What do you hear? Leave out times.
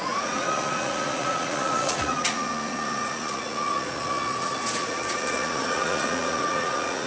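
Sebo BP60 cordless upright vacuum cleaner switched on.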